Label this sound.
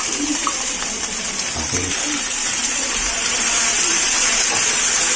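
frying food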